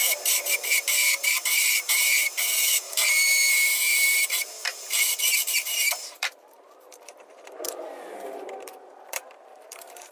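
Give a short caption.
A carbide turning tool cutting into a spinning maple blank on a wood lathe: a loud, continuous scraping hiss with rapid ticks.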